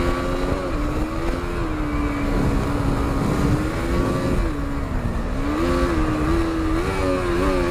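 KTM Duke's single-cylinder engine pulling hard on the road, its pitch rising and falling with throttle and gear changes, dipping about four and a half seconds in and climbing again a second later, with wind rush on the bike-mounted microphone.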